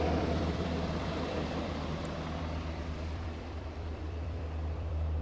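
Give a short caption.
Firefighting helicopter flying low over the trees.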